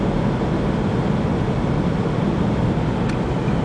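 Steady road and engine noise heard from inside a car's cabin while driving at freeway speed.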